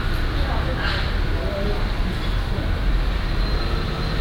small Town, Traffic Sound, Next to the Agricultural land